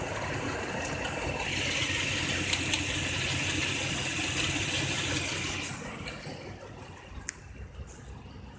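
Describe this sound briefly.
2004 Cadillac CTS 3.6-litre V6 idling with the air conditioning on, under a persistent misfire, mostly on cylinder one, that leaves the engine shaking.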